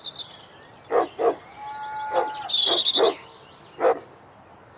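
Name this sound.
cow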